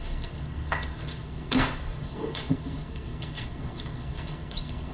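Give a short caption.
Clear acetate Clearly Donruss trading cards and packs handled on a tabletop: scattered light ticks and shuffling.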